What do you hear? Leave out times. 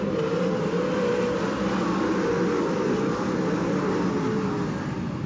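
Several winged sprint cars' V8 engines racing on a dirt oval, a dense, continuous engine drone whose pitch wavers up and down as the cars go around.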